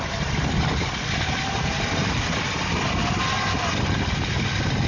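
Toyota Hilux pickup's engine running steadily under load as it is towed out of deep mud, its wheels churning through the mud.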